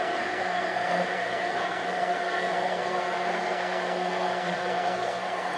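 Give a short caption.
Handheld immersion blender running steadily with a constant whine, its blade in a jug of strawberry purée as oil is streamed in to emulsify a vinaigrette.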